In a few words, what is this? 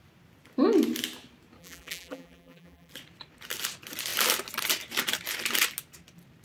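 snack wrapper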